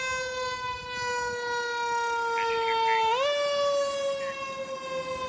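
Fire engine siren wailing as a KME pumper pulls out to respond. The siren holds one steady tone that sags slowly in pitch, is pushed sharply back up about three seconds in, then sags again.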